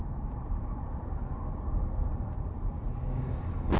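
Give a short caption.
Car on the road heard through a dashcam: a steady low rumble of engine and road noise.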